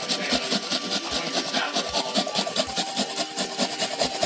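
A peeled onion being grated on a stainless-steel grater: quick, rhythmic rasping strokes, several a second, as the onion is rubbed back and forth across the holes.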